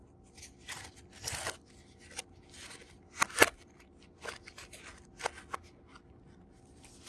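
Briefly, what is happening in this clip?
Paper leaflets and a thin cardboard sleeve from a smartphone box handled by gloved hands: the paper rustles and crinkles in irregular bursts, with sharp little clicks and taps of the card.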